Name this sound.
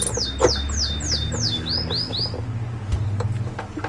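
bird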